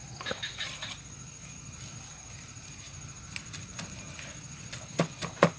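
Knife chopping earthworms into bait: a quick run of sharp knocks, about four a second, starting near the end. Before that, a brief rustle about half a second in.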